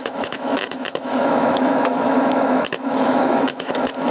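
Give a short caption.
MIG welder arc crackling and spitting in irregular pops over a steady hum.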